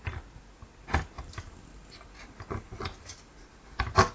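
Arctic Freezer 34 eSports Duo tower CPU cooler being lowered onto a motherboard and seated on the processor: a few scattered light clicks and taps of the cooler and its mounting hardware, the loudest two close together near the end.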